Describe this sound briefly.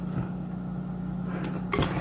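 Wire whisk beating thick pancake batter in a glass bowl, with irregular clicks and taps of the whisk against the bowl, over a steady low hum.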